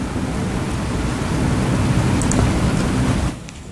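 A few quiet keystrokes and a click on a laptop keyboard as the code is edited and run. Under them is a steady rustling noise that cuts off suddenly shortly before the end.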